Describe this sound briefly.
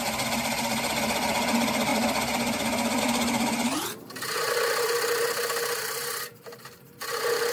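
A turning tool cutting away the tenon on the base of a California pepper wood dish spinning on a lathe, with shavings coming off.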